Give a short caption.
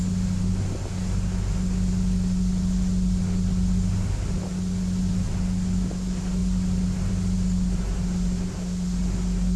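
A passenger ferry's engines running with a steady low hum, with the wash of water and wind over it.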